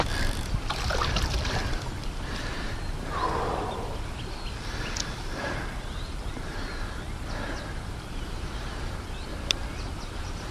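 Small birds chirping and calling repeatedly over a steady low rumble, with one sharp tick near the end.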